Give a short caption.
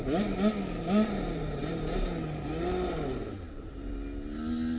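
2015 Kawasaki KX85 two-stroke dirt bike engine revving hard as it is ridden through the gears, under heavy wind rumble on the handlebar camera's microphone.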